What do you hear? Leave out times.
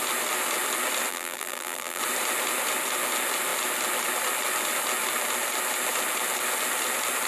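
Mantua 0-6-0T 'Little Six' model locomotive running on a roller test stand: its open-frame motor, gears and driving wheels make a steady mechanical whir. The freshly lubricated mechanism is running nice and smooth.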